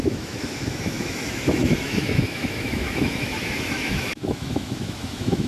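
Strong gusting wind buffeting the phone's microphone in uneven rumbling blasts, with a steady hiss through the middle; the sound drops out briefly about four seconds in, then the buffeting resumes.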